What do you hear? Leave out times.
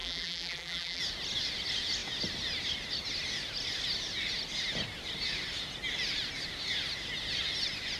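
A large flock of small birds chirping and twittering, many calls overlapping in a dense, unbroken chorus.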